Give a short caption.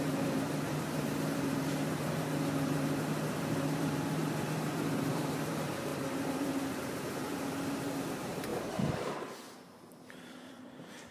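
BMW E36 M3's S50 inline-six engine idling steadily at about 900 rpm.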